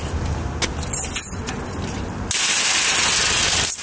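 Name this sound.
noise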